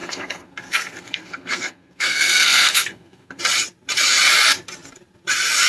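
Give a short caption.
A sharp S90V steel fixed-blade knife slicing through magazine paper: a series of short papery rasps, one per cutting stroke, separated by brief pauses.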